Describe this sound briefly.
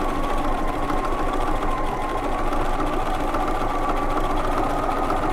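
Bernina domestic sewing machine stitching at a steady high speed for free-motion quilting, its motor whine wavering slightly in pitch.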